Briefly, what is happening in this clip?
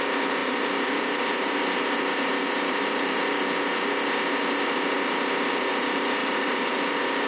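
Steady drone of running machinery in a ship's engine room: a constant hum of several steady tones over a hiss, unchanging throughout.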